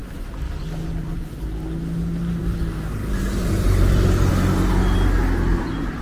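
A motor vehicle's engine passing close by on the street, its low rumble growing louder to a peak about two-thirds of the way in, then falling away.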